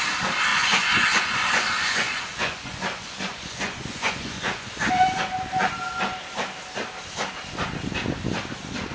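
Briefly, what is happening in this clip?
GWR Manor class 4-6-0 steam locomotive pulling away with its train.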